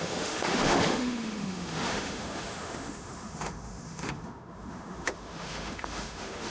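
A cast with a spinning rod: a loud swish as the rod and line go out about a second in, then a few sharp clicks and a Daiwa Crest spinning reel being cranked to bring the lure back.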